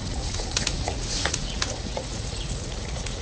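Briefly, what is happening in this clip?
Tomato sauce simmering in a hot cast iron pan, a faint sizzle with scattered small pops.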